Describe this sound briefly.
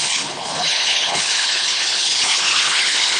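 Atrix Omega HEPA pest vacuum running, air hissing steadily through its extension wand and crevice tool as the nozzle is worked along a wooden nightstand.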